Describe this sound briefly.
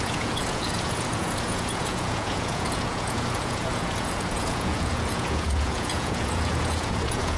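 Metal spoon stirring a thin sauce in a glass bowl, clinking and scraping against the glass in many small, light clicks over a steady hiss.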